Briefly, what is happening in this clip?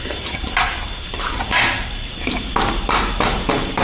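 A lump of ragi kali (finger-millet dough) tossed and rolled in a wet metal plate to shape it into a ball.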